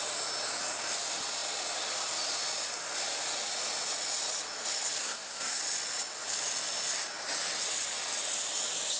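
Vacuum cleaner running steadily as its nozzle sucks up metal shavings left from drilling holes in a steel PC case.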